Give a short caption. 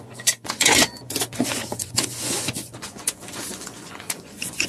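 Hardwood strips knocking and clicking against each other and the bench as they are laid out and pushed together by hand, with metal clinks from steel bar clamps being moved.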